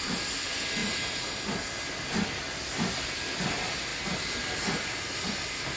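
Steam locomotive 3526, a NSW C35 class 4-6-0, passing slowly with a steady hiss of steam. Under the hiss runs a low, regular beat about one and a half times a second.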